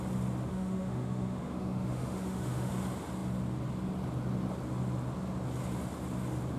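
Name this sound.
ship engine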